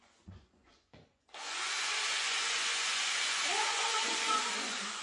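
Corded electric drill starting up suddenly about one and a half seconds in and running free at full speed, a steady dense motor noise.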